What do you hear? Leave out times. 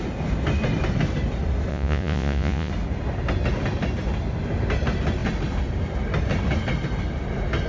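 Diesel freight locomotive sounding its multi-note air horn in three blasts as it approaches a grade crossing.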